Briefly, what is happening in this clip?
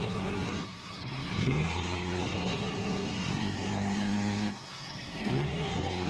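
Chip-tuned Volvo 940 turbodiesel engine free-revved hard while parked.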